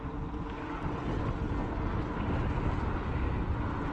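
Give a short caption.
A vehicle travelling along a road: steady road and wind noise with a low rumble, and a few brief knocks.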